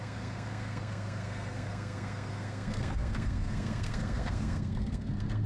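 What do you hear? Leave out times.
Running and road noise of a pickup truck carrying a slide-in camper, driven through a 30 mph slalom and heard from under the truck: a steady low drone with tyre hiss that slowly grows louder.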